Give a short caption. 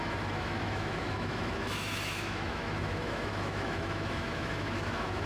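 Amada AE 255 NT punch-nibbling machine at work, punching and nibbling a steel sheet as the carriage moves it under the turret: a dense, steady machine clatter over a steady hum.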